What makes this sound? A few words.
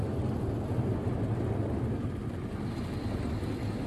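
car wash machine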